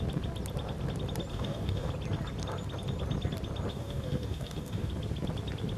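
Wood fire crackling under a frying pan, with a few sharp pops over a low rumble of flame. A steady high chirping pulses about eight times a second alongside it.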